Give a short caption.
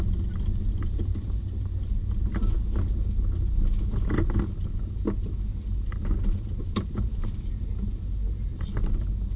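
Tow truck driving with a car on its lift: a steady low engine and road rumble.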